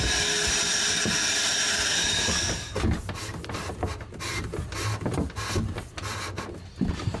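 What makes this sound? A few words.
plastic pipe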